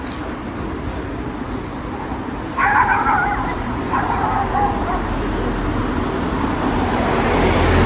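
Traffic on a narrow village street: a car coming up close, its engine and tyre rumble swelling to its loudest about a second before the end. About two and a half seconds in there are two short, higher-pitched sounds a second apart.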